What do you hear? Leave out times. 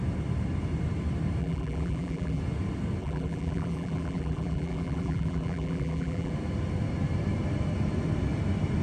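Steady low rumble of a Boeing 777-300's cabin as the airliner taxis, its jet engines at low thrust, with faint steady whining tones on top.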